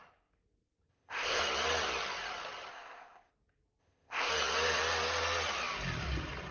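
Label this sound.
rotary hammer drill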